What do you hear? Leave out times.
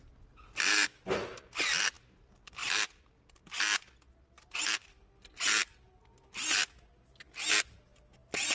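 Bosch cordless drill-driver running in the camshaft-housing bolts on the cylinder head, in about two dozen short bursts of motor whine.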